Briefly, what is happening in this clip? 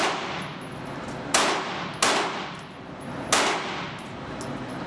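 Handgun shots in an indoor range, each with a ringing echo.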